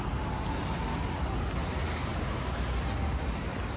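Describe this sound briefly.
Steady city street noise: a low, even rumble of road traffic.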